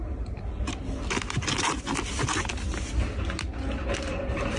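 Crinkly food packets rustling and crackling as they are handled, in bunches of sharp crackles about a second in and again about three seconds in, over a low steady hum.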